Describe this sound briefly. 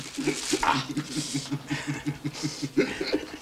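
A man laughing.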